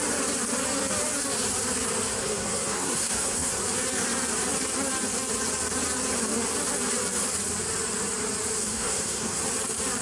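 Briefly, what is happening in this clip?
Honey bees buzzing at the entrance of a nucleus hive: a steady, wavering hum of many wings as bees fly in and out.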